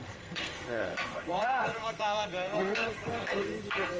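Flat metal spatula scraping and clacking against a large iron griddle about every half second, tossing food that sizzles as it fries.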